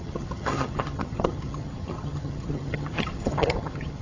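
Close-miked biting and chewing of gummy jelly candy: a scatter of short, irregular mouth sounds.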